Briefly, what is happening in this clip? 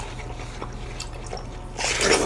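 Two people biting and chewing slices of seedless watermelon.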